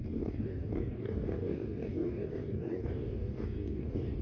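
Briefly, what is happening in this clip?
A line of motocross bikes running together at the starting gate, their engines idling and being revved, so that many pitches rise and fall over one another in a steady din.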